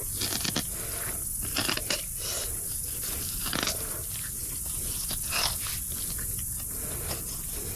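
Knife slicing a fillet off a large blue catfish: a few short crunching cuts through flesh and skin, the loudest a quick cluster about one and a half seconds in and another about three and a half seconds in.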